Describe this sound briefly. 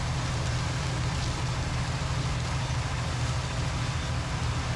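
John Deere 8310R tractor running steadily under load as it pulls a chicken-litter spreader that is throwing out litter: a constant low engine drone with steady tones above it and a crackling, noisy hiss throughout.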